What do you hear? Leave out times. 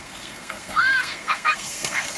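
Mute swans calling.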